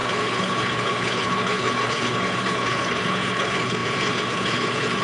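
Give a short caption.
Metal lathe running with its four-jaw chuck spinning, a steady high gear whine over the motor hum, while taking a light three-thousandths cut.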